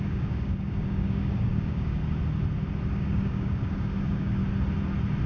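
A steady low motor hum with an even pitch and no change in level.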